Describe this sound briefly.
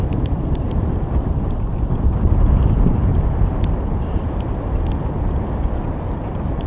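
Wind buffeting a GoPro camera's microphone inside its housing as it rises under a high-altitude balloon: a muffled low rumble that swells and fades in gusts, with a few faint ticks.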